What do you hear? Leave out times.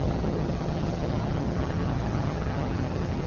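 Sea surf breaking on the beach.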